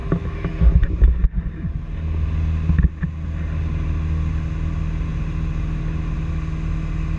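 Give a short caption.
Light airplane's piston engine and propeller droning steadily, heard inside the cabin, with a few brief knocks.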